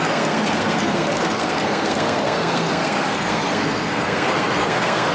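Lionel O-gauge train, pulled by a 2338 GP7 diesel, rolling on three-rail tubular track: a steady running noise of wheels on the tin rails and the locomotive's motor.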